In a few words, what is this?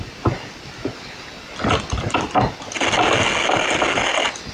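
mouse and keyboard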